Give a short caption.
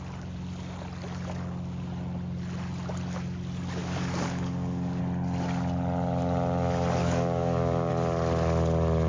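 Lake water lapping and splashing in small waves.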